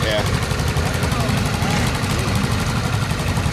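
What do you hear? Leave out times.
Garden tractor's small engine running steadily at low speed with a fast, even putter, with brief voices in the background.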